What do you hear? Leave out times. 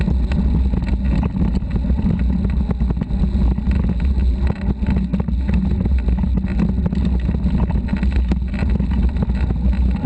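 Mountain bike riding a rough dirt trail, heard through a camera mounted on the bike: a loud, steady low rumble of wind buffeting and frame vibration.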